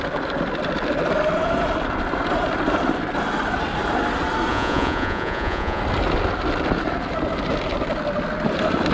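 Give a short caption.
Sur Ron X electric dirt bike riding down a rocky trail: the motor whine rises and falls in pitch with speed over a steady rumble of tyres on loose rock.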